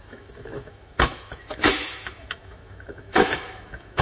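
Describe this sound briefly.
A small pointed metal tool picking and scraping at an LED strip board, cleaning the spot where a failed LED was broken off so it can be bridged with solder. Irregular clicks and scratches, with a few sharper ticks.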